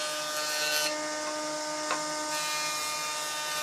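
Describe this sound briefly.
An electric power tool's motor running steadily while it works wood.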